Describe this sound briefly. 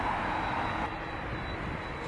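Boeing 767 jet engines running at taxi power, a steady rushing noise with a faint high whine, growing gradually louder as the airliner turns toward the listener.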